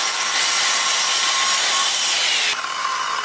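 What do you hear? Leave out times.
Parkside PZKS 2000 B2 sliding compound mitre saw, with a 24-tooth blade, cutting a melamine-faced chipboard panel in loud, steady runs.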